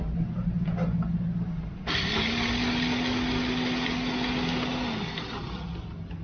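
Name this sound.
blender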